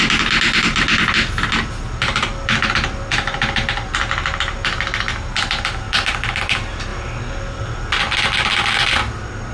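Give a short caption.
Typing on an LZ XE top-mount keyboard with lubed Cherry MX Red linear switches on a stainless steel plate, in bursts of rapid keystrokes with short pauses between.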